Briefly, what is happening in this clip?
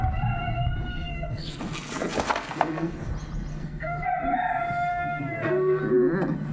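Sheep bleating: newborn lambs' high, drawn-out calls, several of them, with a few shorter, lower bleats in between.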